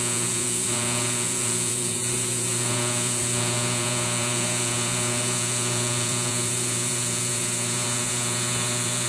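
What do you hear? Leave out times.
TIG welding arc buzzing steadily as filler rod is fed into the weld on a steel transmission drum.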